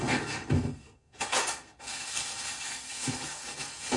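Kitchen handling noise: a few sharp knocks and clatters, then a steady hiss from about two seconds in.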